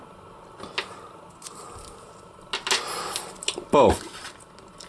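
A few faint clicks and light rubbing of small plastic parts as toy nunchucks are handled and fitted into an action figure's hands.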